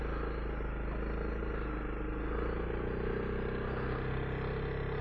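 Honda CRF300L Rally's single-cylinder four-stroke engine running at a steady speed under way, with wind and riding noise.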